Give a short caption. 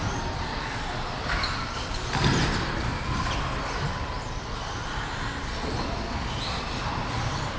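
Brushless electric 1/10-scale RC buggies racing on a carpet track: a steady mix of motor whine and tyre noise, with indistinct voices in the background and a few knocks.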